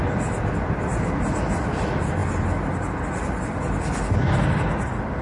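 Pencil scratching faintly on sketchbook paper in quick small circular strokes as the spiral petals of a rose are shaded in. A brief soft low sound comes about four seconds in.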